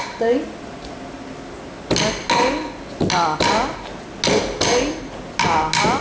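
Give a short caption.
Tattukazhi, a wooden stick beaten on a wooden board, keeping time for Bharatanatyam dance.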